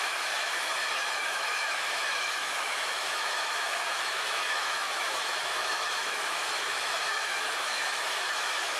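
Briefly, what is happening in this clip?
Electric freight train, an E186 Traxx locomotive hauling pocket wagons loaded with semitrailers, approaching and passing close.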